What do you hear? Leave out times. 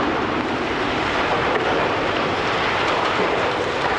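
Loud, steady rumbling noise just after an explosive demolition charge goes off at the base of a steel water tower, as the tower starts to topple.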